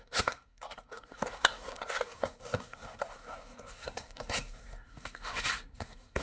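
A small cardboard product box being handled and opened: irregular scrapes, rustles and sharp clicks of cardboard packaging.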